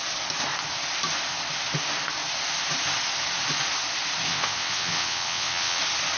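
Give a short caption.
Adobong sitaw (yardlong beans with meat) frying in a wok.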